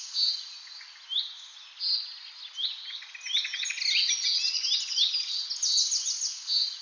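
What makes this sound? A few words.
bird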